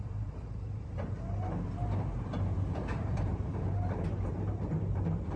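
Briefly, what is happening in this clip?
Hitachi ZX120-5B tracked excavator's diesel engine running steadily while its steel tracks clank and knock as it drives down off a steel trailer deck and ramps.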